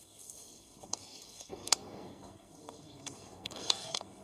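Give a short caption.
Small hand tool work on a motorcycle radiator guard's mounting bolts: a T-handle hex key turning and clicking against the bolts, giving a handful of sharp, irregular clicks over a faint steady hiss.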